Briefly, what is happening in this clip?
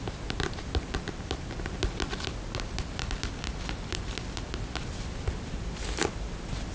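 Long fingernails tapping and scratching on the cover of a paperback book.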